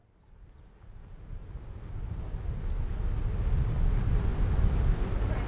Seacoast Ave., Imperial Beach, CA, USA - Walking Through Katy's Cafe
Sunday morning walk north on Seacoast Drive, Imperial Beach, California. Ocean noises and people at outdoor tables, trucks and traffic noise, someone singing. Entering Katie's Cafe with people ordering breakfast, walking out onto patio, ocean noises, "Here's my husband."